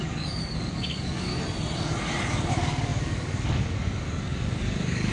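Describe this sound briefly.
Motor vehicle engine running.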